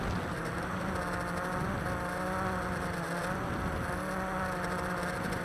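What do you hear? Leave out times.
Camera drone's electric motors and propellers buzzing steadily.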